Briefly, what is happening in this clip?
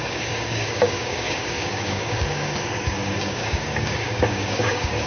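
Minced garlic and ginger sizzling steadily in hot oil in a nonstick frying pan, stirred with a wooden spatula that taps and scrapes against the pan every so often.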